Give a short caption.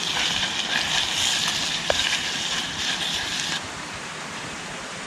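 Steady rush of a mountain stream.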